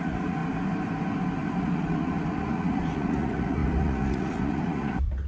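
Steady machine hum made of several even tones, cutting off abruptly about five seconds in.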